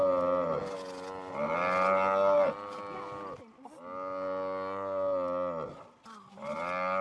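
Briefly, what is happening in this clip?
African buffalo bellowing.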